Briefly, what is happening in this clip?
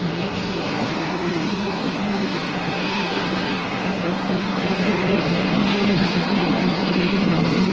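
Airbus A320-200 jet engines running as the airliner rolls along the ground.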